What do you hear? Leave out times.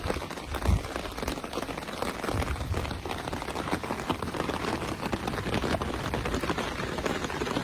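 Heavy rain falling steadily.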